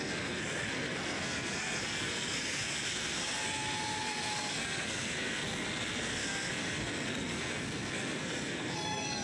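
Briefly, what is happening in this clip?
Strong wind rushing over the microphone of a camera flying with a tandem paraglider, a steady loud noise with no let-up. Four short high-pitched sounds rise and fall over it.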